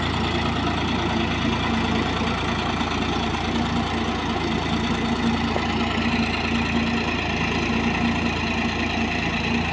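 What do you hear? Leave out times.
Ford tractor's diesel engine running steadily under load as it pulls a puddling implement through a flooded paddy field.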